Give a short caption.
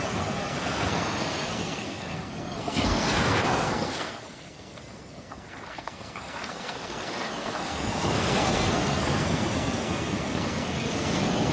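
Gentle surf.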